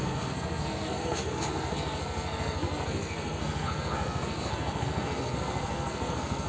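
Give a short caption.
Yamaha NMAX scooter's single-cylinder engine idling steadily, with an even low pulsing beat.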